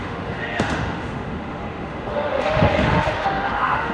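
A football kicked with a sharp thud about a second in, amid players' shouts on the pitch.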